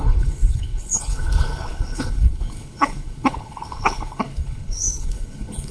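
Chickens clucking quietly, with a scatter of short sharp ticks and taps.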